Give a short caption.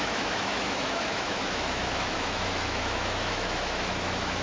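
Rushing white water of an underground cave stream pouring over rocks, a steady, even rush.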